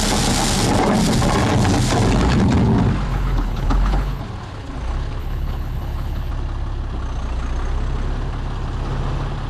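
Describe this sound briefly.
Tractor engine running steadily while a tractor-mounted BEMA 25 rotary sweeper's bristle brush spins against the ground.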